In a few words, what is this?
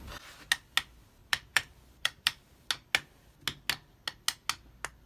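screwdriver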